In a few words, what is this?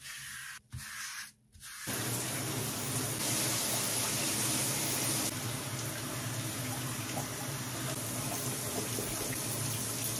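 shower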